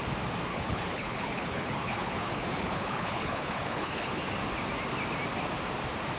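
Steady, even wash of wind and sea surf.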